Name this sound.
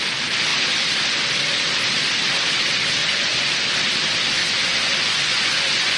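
rain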